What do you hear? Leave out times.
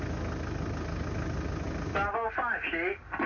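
A car engine idling steadily with a low rumble.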